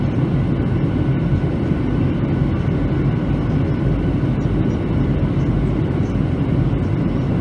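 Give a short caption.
Steady cabin roar of a Boeing 737-900's CFM56 turbofan engines and rushing airflow, heard from inside the passenger cabin on approach: a low, even rumble with a few faint steady tones above it.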